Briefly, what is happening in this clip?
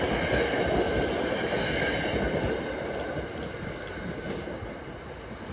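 NJ Transit single-level passenger coaches passing close at speed: steel wheels rumbling and clattering on the rails.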